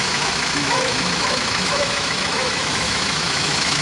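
Steady city street traffic noise: vehicle engines running and idling.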